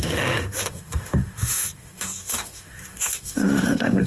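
Stampin' Seal adhesive tape runner scraping along a narrow strip of patterned paper, then paper handling with a few small clicks and taps as the strip is lifted and laid down.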